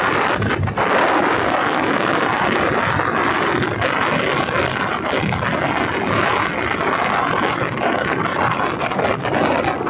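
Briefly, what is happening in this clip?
Wind rushing over the microphone of a moving motorcycle, mixed with the motorcycle's running noise and tyre noise, with a couple of louder gusts.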